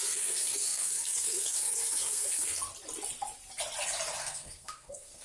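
Water tap running into a bathroom sink, stopping a little past two and a half seconds in, followed by a few brief water sounds.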